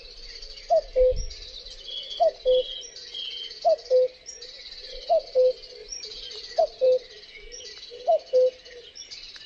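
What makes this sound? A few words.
cuckoo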